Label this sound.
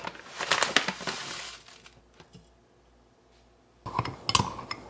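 kitchen utensils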